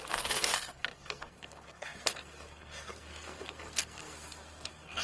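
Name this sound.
padlock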